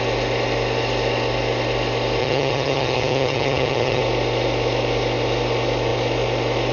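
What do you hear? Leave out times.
Small wood lathe running steadily at constant speed, its motor humming as it spins a pen blank on a mandrel during finishing.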